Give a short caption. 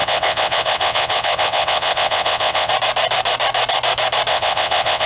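Hiss and static from a small handheld speaker, chopped rapidly and evenly as a ghost box sweeps through radio stations, with no clear words.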